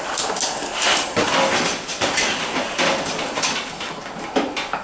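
Golden retrievers scuffling in play over a towel: irregular clicks, knocks and rustling, with a sharper knock about four and a half seconds in.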